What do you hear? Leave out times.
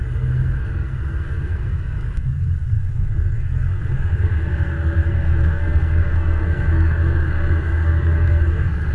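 A car driving on a packed-snow road: a steady low rumble of engine and tyres.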